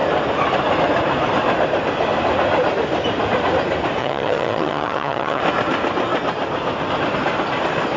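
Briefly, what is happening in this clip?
Freight train of empty double-stack intermodal well cars rolling past, its steel wheels clattering steadily on the rails.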